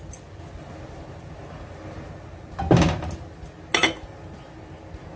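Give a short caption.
Kitchen cookware clattering as a wok is emptied onto a plate: a few sharp knocks and short scrapes in small clusters.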